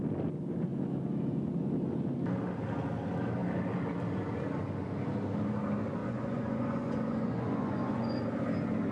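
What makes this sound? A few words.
car engine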